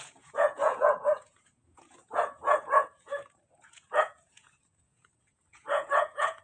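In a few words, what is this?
dog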